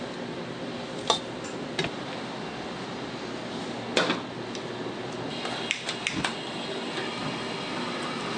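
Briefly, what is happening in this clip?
Restaurant kitchen work: scattered clinks and knocks of dishes and utensils over a steady background noise.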